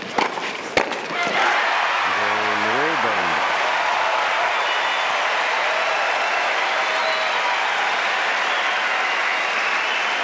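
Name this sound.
crowd applause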